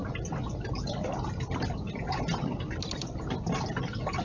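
Small water sounds, lapping and dripping around a kayak, with scattered light clicks and taps and a short cluster of sharper clicks about three seconds in.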